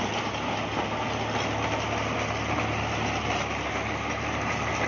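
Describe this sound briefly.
Swaraj 744 FE tractor's diesel engine running steadily under load, driving a Navbharat trencher whose digging chain cuts through soil, with a few sharp clicks and knocks.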